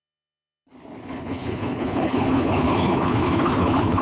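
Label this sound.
model train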